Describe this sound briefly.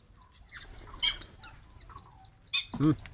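Birds calling.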